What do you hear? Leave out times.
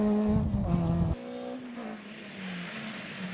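Rally car engines revving hard as the cars drive through at speed, a Peugeot 206 among them. The pitch climbs through the gears, dropping briefly at each shift.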